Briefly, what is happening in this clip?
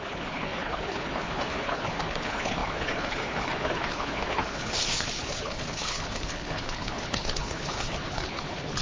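Steady rush of water falling from a small waterfall down a rock face.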